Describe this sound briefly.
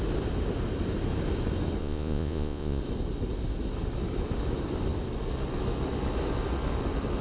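Motorcycle riding at road speed: wind buffeting the helmet-mounted camera's microphone, with the bike's engine faintly heard under the wind noise.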